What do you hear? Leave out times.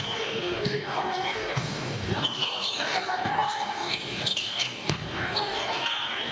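Basketball game in a large indoor gym: a ball dribbled and bouncing on the hardwood court, mixed with players' and onlookers' indistinct voices calling out.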